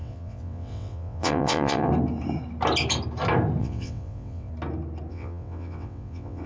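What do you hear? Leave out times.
Pliers working a steel cotter pin out of the clevis on a dump-truck tailgate latch air cylinder.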